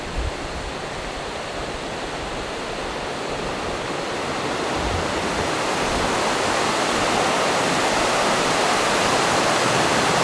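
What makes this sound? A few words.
stream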